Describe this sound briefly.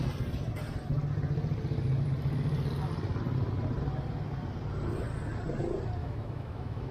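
Street traffic.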